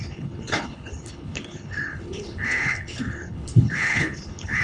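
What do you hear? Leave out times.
Crow cawing.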